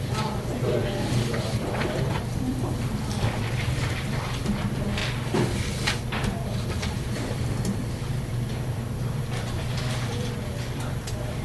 Muhlenberg College Hillel, West Chew Street, Allentown, PA, USA - A Level of Trexler Library
This recording was taken in the A Level of Muhlenberg College's Trexler Library.